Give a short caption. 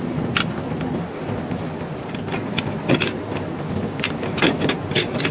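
Light metal clicks and clinks of hand tools: an adjustable wrench and a combination wrench knocking against the metal body and a threaded fitting of an air compressor pressure switch while the Teflon-taped fitting is tightened.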